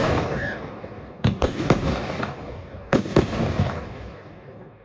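Röder 'Farbtastisch' F2 consumer firework battery firing its shots: a group of three sharp bangs about one and a half seconds in, then two more about three seconds in, each dying away over a second or so.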